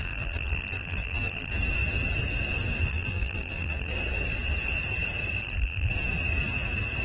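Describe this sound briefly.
Crickets trilling steadily in a night chorus, a constant high-pitched ring, with a few faint clicks or scuffs.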